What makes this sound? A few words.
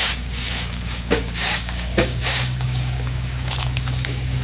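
grinding stone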